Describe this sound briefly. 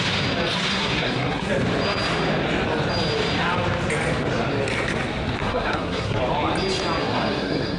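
Large echoing sports-hall ambience with indistinct voices in the background and several loud thuds on and off, with a faint high steady tone coming and going.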